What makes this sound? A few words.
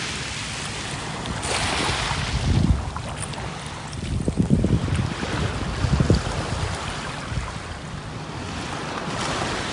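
waves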